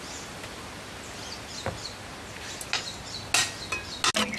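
A metal fork clinks and knocks against an aluminium pot as ripe tamarind is mashed in hot water: a handful of sharp clinks in the last two seconds. Faint bird chirps come before them.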